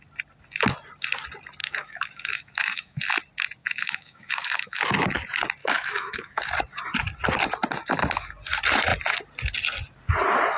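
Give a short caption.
Plastic wrap and paper crinkling and tearing by hand as a small sealed blind-bag packet is unwrapped, with irregular sharp crackles and snaps.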